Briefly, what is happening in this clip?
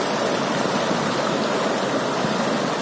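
Mountain stream rushing over boulders in small rapids.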